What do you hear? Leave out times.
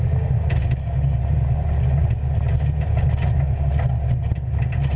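Bobcat skid steer's diesel engine running hard, heard from inside its open cage cab while it pushes snow. Its low note shifts up and down a few times as the load changes, with scattered clicks and rattles over it.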